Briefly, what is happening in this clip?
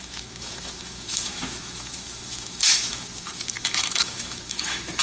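Sharp clicks and snaps of small plastic parts as an HID headlight bulb and its socket and wiring are handled in gloved hands.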